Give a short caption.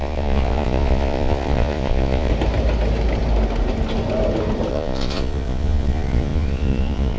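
Intamin ZacSpin roller coaster car climbing the lift: a steady mechanical rumble with a low hum, and a few sharp clicks.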